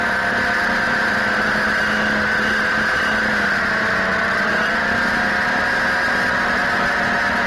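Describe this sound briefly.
Electric motors and propellers of an FPV aircraft heard through its onboard camera: a loud, steady whine with several tones.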